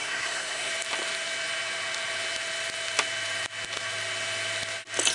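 Light handling of a foam outlet gasket against a plastic outlet cover plate on a table: a few faint ticks and a short scuffing sound about four and a half seconds in, over a steady hiss.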